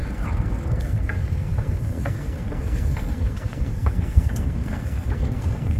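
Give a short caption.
Low, uneven rumble of wind buffeting the microphone, with a few faint clicks.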